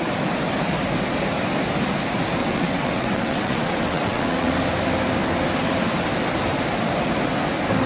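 Steady rushing of a fast, rocky mountain river running in white-water rapids. A faint low hum joins from about halfway through.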